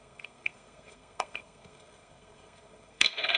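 A few faint clicks as the screw cap of a plastic body-lotion tube is twisted off, then, near the end, a sharp click and a brief clatter as the small cap is dropped onto a wooden tabletop and settles.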